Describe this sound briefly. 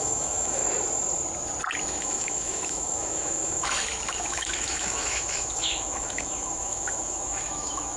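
Shallow river water sloshing and trickling as hands and feet move through it, with a steady high-pitched insect drone throughout. A handful of sharp clacks stand out.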